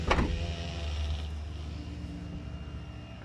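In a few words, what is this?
car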